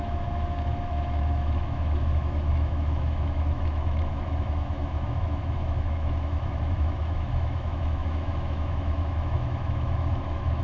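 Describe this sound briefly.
Inside the cabin of a Lancia Delta HF Turbo cruising at a steady speed: its four-cylinder engine runs with an even low drone under steady tyre and road noise.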